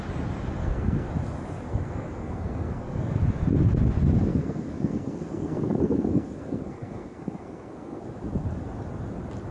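Wind buffeting the microphone: an uneven low rumble that swells in gusts about three and a half and five and a half seconds in.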